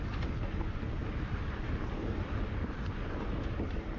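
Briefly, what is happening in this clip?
Mountain bike riding fast down a rough dirt singletrack: steady tyre rumble and rattling of the bike over the trail, with wind buffeting the camera's microphone.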